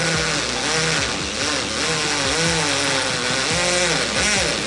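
Total 12V cordless impact drill running in impact (hammer) mode, boring into a concrete wall. Its pitch dips and rises repeatedly as the load changes.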